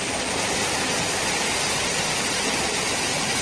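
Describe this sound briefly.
Shallow stream rushing over rocks.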